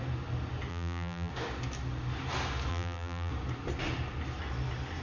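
Steady low hum in a kitchen, with a few brief knocks and rustles as a soy sauce bottle is capped and set down, about one and a half, two and a half and four seconds in.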